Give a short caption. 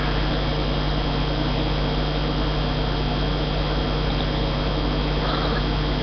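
Steady electrical hum and hiss of a webcam microphone in a small room, with a few faint, brief soft noises.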